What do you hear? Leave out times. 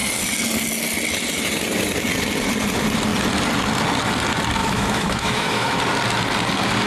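Märklin model trains running on the layout: the steady whir of their small electric motors with the wheels clattering over the track.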